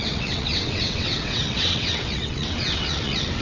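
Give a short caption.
Small birds chirping rapidly and high-pitched.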